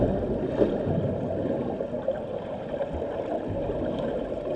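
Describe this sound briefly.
Pool water heard from underwater: a steady muffled rush from swimmers' strokes and kicks passing overhead.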